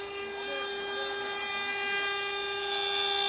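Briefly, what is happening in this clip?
Multi-spindle CNC wood router with rotary axes carving wooden columns: the spindles give a steady high whine with a string of overtones over the scratchy noise of the bits cutting wood.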